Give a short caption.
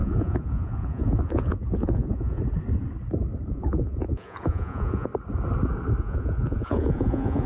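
Muffled underwater noise picked up by a phone sealed in a plastic bag while swimming: a heavy, dull rumble of moving water with scattered crackles.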